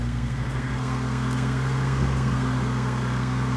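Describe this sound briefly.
Jeep Wrangler engine running at low revs while the Jeep crawls over rocks and ruts, the revs dropping and picking back up a few times.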